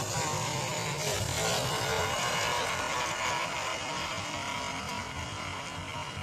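Electric motor and geartrain of an MN86KS 1/12-scale RC crawler running as it drives over gravel, a steady small-motor sound that grows slightly fainter near the end as the model drives away.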